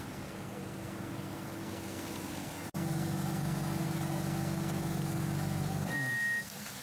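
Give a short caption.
Microwave oven humming steadily.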